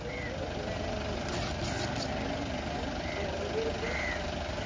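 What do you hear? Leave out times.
Steady low running of an idling engine, with a few sharp knocks of a knife striking a wooden chopping board as tuna is cut into pieces, and background voices.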